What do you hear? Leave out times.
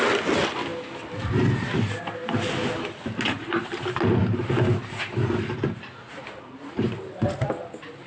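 Cardboard box and plastic wrapping rustling and crinkling in irregular bursts as an electric kettle and its power base are unpacked, with sharp handling knocks.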